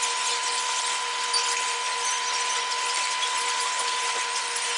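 Close-miked chewing and wet mouth sounds of a person eating hot-pot food, over a steady hiss with a faint hum. A few sharp clicks come near the end.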